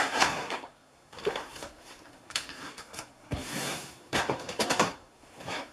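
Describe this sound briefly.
Plastic drone packaging being handled: the clear plastic insert is lifted off its foam tray, giving a series of irregular rustling and scraping bursts.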